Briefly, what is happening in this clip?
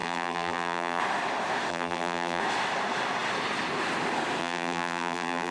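Jet engines of a McDonnell Douglas MD-80-series airliner spooling up.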